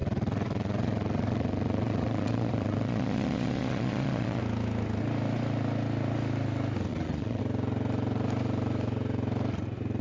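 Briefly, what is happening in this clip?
1988 Honda NX650 Dominator's single-cylinder four-stroke engine running through its stock exhaust under way, its pitch shifting with throttle and gears.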